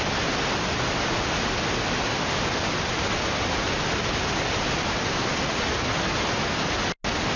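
Steady hiss of static on an old recording, with no other sound in it, cutting out completely for an instant near the end.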